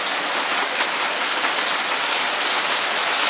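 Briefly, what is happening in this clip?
Heavy rain falling steadily: a dense hiss thick with the ticks of individual drops striking surfaces.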